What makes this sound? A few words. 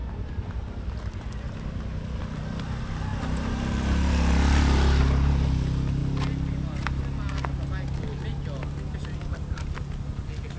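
motorcycle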